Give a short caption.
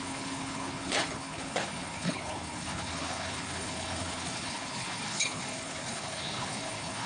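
Komatsu PC200 hydraulic excavator running with a steady engine hum while its bucket knocks against a brick wall and rubble: about a dozen sharp knocks and crashes of bricks, scattered.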